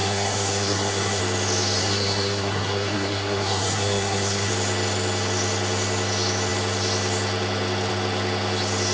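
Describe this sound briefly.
Lapidary grinding machine running with a steady electric-motor hum while a piece of opal potch is ground on its wet wheel for shaping. A grinding hiss rises and falls as the stone is worked against the wheel.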